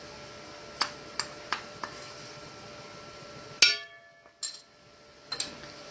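A spoon clinking against a dish while food colouring is spooned over rice: four light clinks in the first two seconds, a louder one about four seconds in, and a few more near the end, over a steady hum that drops away briefly after the loud clink.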